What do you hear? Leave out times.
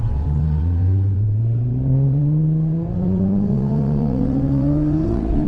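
Infiniti G37's V6 accelerating hard, heard from inside the cabin.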